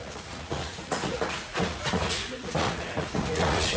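Boxing sparring in a ring: several separate thuds of gloved punches landing and feet stepping on the canvas, over a low rumble.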